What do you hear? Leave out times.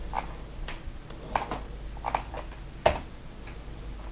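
Computer keyboard typing: faint, irregular keystrokes as shell commands are entered.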